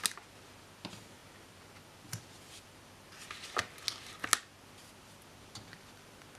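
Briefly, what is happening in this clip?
Scattered light clicks and paper rustles in several short clusters: sticker sheets being handled and small stickers peeled off and pressed onto planner pages.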